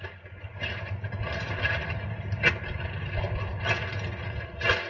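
Wind buffeting the microphone in gusts: a low rumble with louder rushes about once a second, and a sharper flap about halfway through, typical of a kite's fabric catching the wind.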